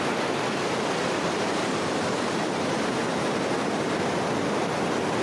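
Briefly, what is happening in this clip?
River rapids rushing over rocks: a loud, steady rush of whitewater.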